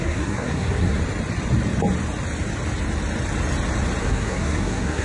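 A heavy vehicle's engine running steadily with a low rumble, with a brief louder knock about one and a half seconds in.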